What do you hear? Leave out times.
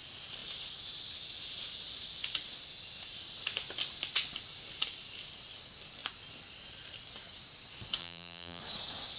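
Dense chorus of forest insects.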